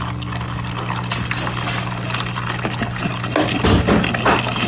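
Water pouring in a thin stream from a watering-can spout into the plastic filling tube of a self-watering planter, filling its low reservoir; a faint steady trickle. A single sharp tap about three and a half seconds in.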